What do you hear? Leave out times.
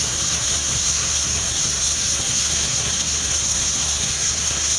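Holden 308 V8 'red motor' with a 286 cam, running steadily at a fast speed on an engine dyno.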